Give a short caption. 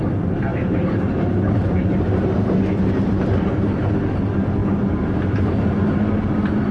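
Train running, heard from inside the driver's cab.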